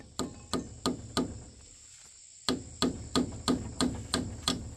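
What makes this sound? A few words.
hammer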